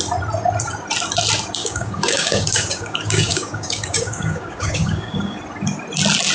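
Saris being handled and shifted about in the lap, making rustling in short irregular bursts, the loudest near the end.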